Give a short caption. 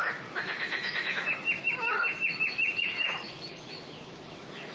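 Summer swamp ambience of frogs and birds calling: a busy mix of short chirps and trills.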